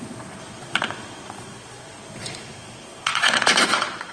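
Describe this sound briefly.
Light clicks and taps of plastic and metal control parts being handled and fitted onto an RS800 CVT transaxle.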